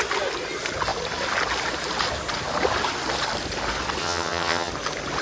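Wind buffeting the microphone over the steady wash of the sea.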